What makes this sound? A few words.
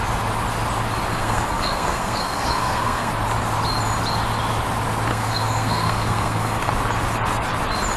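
bird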